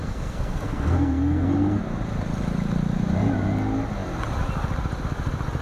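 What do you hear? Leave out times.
Motorcycle engine running under way through a flooded street in the rain, over a steady hiss of wind and water.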